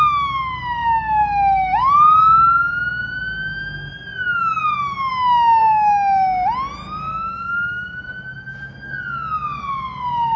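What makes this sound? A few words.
fire engine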